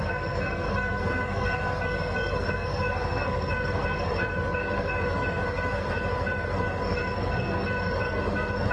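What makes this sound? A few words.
locomotive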